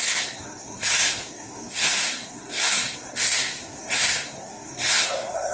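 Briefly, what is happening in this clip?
Grass broom (jhaadu) sweeping a floor.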